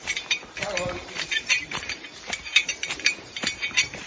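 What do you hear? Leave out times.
Footsteps crunching on dry leaf litter along a dirt forest trail, an irregular run of short crackles and crunches at walking pace.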